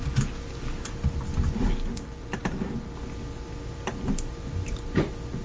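Irregular clicking of a computer mouse and keyboard, about a dozen sharp clicks spread unevenly, with a dull knock at the very start.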